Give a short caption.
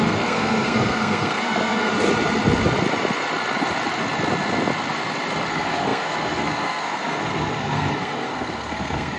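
The DT466E inline-six turbo diesel of a 2000 International 4900 dump truck runs at idle while the hydraulic hoist raises the dump bed.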